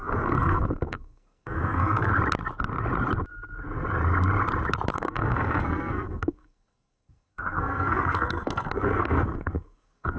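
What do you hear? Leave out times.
Homemade remote-controlled tank running: its drive motors whining steadily and its tracks and gears rattling, close to the microphone, with scattered clicks and knocks. The noise comes in five stretches, each breaking off abruptly into silence.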